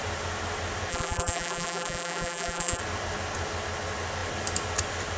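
A few light computer mouse clicks, about seven scattered irregularly and some in quick pairs, over a steady low hum and hiss.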